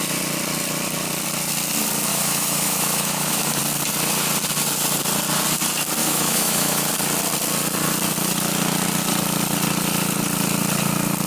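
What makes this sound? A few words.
lawn mower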